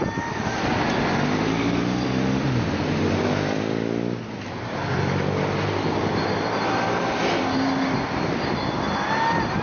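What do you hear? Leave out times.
Race caravan vehicles driving past: team support cars and motorcycles going by one after another, with a steady noise of engines and tyres. Early on one engine climbs in pitch as it speeds up.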